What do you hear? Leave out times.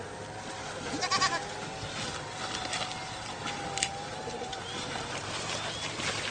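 Goats bleating.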